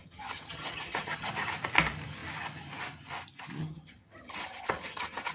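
Kitchen knife sawing through the crisp fried panko crust of a sushi ball, a dense crunching and crackling, with two duller thuds, about one and a half seconds in and near the end, as the blade comes down on a plastic cutting board.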